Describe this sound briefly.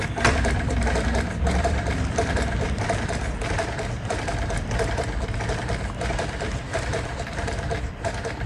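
Freshly overhauled treadle sewing machine stitching through cloth, running steadily with an even, rapid mechanical rhythm: a test run after cleaning, painting and reassembly.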